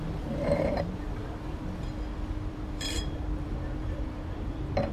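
A stemmed wine glass chinks once with a brief bright ring about three seconds in as it is handled and polished with a napkin, followed by a softer tap near the end. A faint steady hum runs underneath.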